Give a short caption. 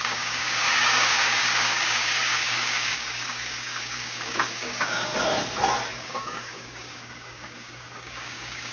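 Chicken pieces deep-frying in hot oil in a wok.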